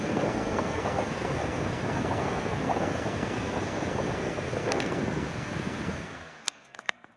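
Lasko 20-inch box fan running, its airflow buffeting the microphone held close to the grille as a loud, steady rush of wind noise. The rush drops off suddenly near the end, followed by three sharp clicks.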